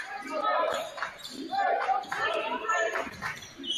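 A basketball being dribbled on a hardwood gym floor, with players' and spectators' voices in the background.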